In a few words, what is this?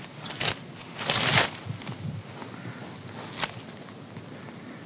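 leaf litter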